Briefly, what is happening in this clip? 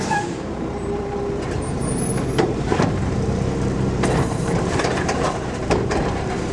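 Diesel garbage truck (McNeilus front loader with a Curotto Can automated cart arm) running. Its engine revs up and back down several times as the hydraulics work the arm, with air-brake hisses and metallic clanks in between.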